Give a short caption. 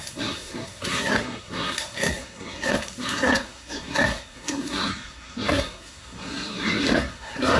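Pig grunting steadily.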